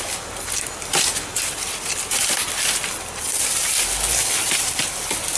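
Dead branches being laid by hand onto a wood pile: scattered light wooden knocks and clatters at irregular intervals as sticks are set against the logs.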